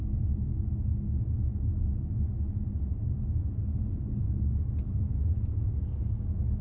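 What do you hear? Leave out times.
Car driving along: a steady low rumble of tyre and engine noise.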